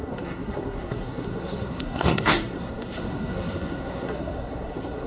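1907 Otis winding-drum elevator running as the car travels: a steady machine hum with a fine rattle. A brief loud clatter comes near the middle.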